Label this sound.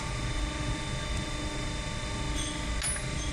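machinery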